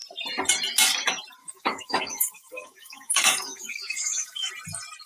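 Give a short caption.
Perforated steel skimmer clinking and scraping against a steel bowl and a steel kadhai of hot frying oil: about five sharp knocks.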